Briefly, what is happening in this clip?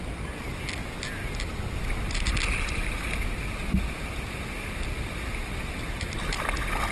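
Kayak paddling on a slow river: paddle strokes and water lapping against the hull, with a few sharp knocks.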